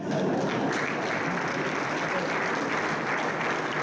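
Audience applauding: a roomful of people clapping, breaking out all at once and holding steady.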